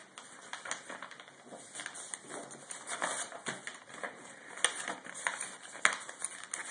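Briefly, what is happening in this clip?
A sheet of paper rustling and crackling as it is folded by hand and its creases pressed flat against a wooden table, folding down the wings of a paper airplane. Irregular small crackles and ticks.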